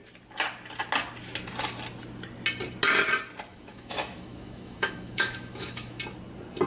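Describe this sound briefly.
Ice cubes clinking and clattering as they are handled and dropped into a drinking bottle. The clinks are irregular and scattered.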